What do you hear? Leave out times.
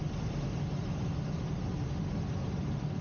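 Steady rushing and droning inside a glider's cockpit while under aerotow: air streaming over the canopy, with the tow plane's engine running ahead.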